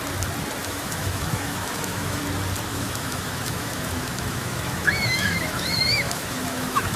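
Steady rain falling on wet paving, mixed with the splash of a large fountain's cascading water. About four and a half seconds in, a short high-pitched cry sounds twice.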